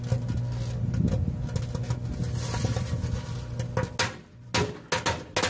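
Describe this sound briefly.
A running microwave oven hums steadily.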